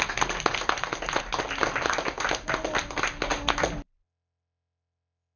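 Applause from a small group: many quick, overlapping hand claps that stop abruptly about three and a half seconds in.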